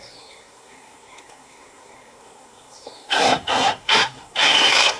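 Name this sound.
cordless drill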